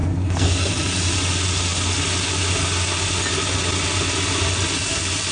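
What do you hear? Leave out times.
Shishito peppers and chikuwa sizzling in a frying pan as cooking sake hits the hot oil.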